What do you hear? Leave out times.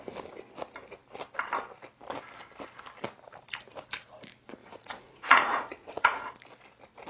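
Close-miked chewing and mouth sounds of someone eating soy sauce egg rice, with many small wet clicks, and a spoon scraping rice grains across a metal tray.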